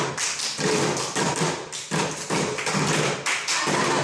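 A group of hands drumming in unison on the wooden seats of school chairs, a quick, steady rhythm of slaps and taps.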